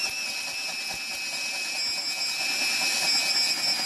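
DeWalt DW131 half-inch drill boring a 2 9/16-inch self-feed bit into a wood block. Its motor whine drops in pitch as the bit bites in at the start, then holds steady under load, with a few low knocks in the first couple of seconds.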